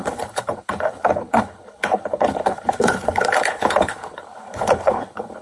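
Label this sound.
plastic packaging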